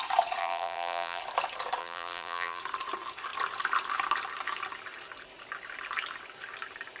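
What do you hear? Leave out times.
Hot coffee poured in a steady stream from a stainless steel thermal carafe into a ceramic mug.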